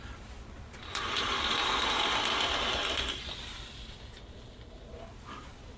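Rebuildable dripping tank atomiser (Limitless RDTA) fired at 80 watts: about two seconds of airy hiss as air is drawn through it, with the coil crackling and sizzling as it vaporises e-liquid, then a softer hiss trailing off.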